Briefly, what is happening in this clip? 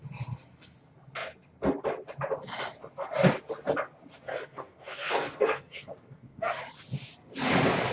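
Hockey trading cards being handled and flipped through by hand.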